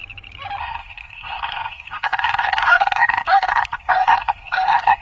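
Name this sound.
crane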